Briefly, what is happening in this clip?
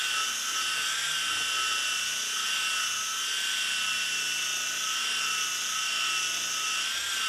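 Cordless drill spinning a rotary steel brush along a ski base, scrubbing off hard graphite surface wax.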